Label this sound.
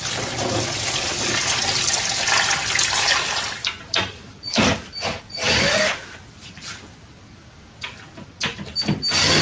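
drill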